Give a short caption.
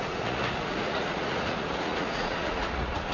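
New York City Subway 7 trains running on elevated steel track: a steady rumble with a constant clatter of wheels over the rails.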